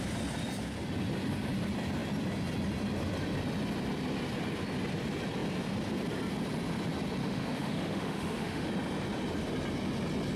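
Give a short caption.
Freight cars of a passing mixed freight train rolling by: a steady noise of steel wheels running on the rails.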